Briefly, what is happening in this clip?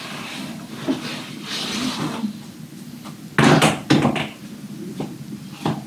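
Knocks and bumps of things being handled close by, with light rustling.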